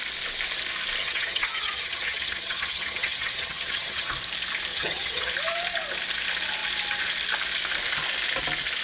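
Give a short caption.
Breaded fish fillets of freshwater drum and catfish sizzling steadily as they fry, just after being turned.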